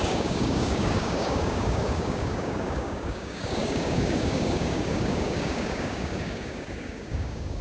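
Sea surf breaking and washing up the beach in two long surges, one after the other, with wind buffeting the microphone.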